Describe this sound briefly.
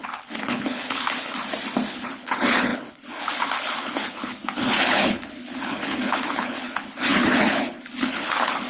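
Hands crushing and crumbling a moulded block of dry, gritty dirt and pressing and rubbing the dusty powder: a dry, gritty crunching.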